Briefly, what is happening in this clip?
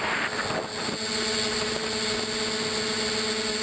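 Bambucopter Bluebird tricopter's three electric motors and propellers whining steadily in flight, heard from on board, with air rushing past the camera.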